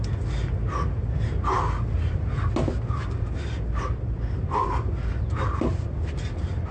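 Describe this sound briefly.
A person breathing hard from exertion.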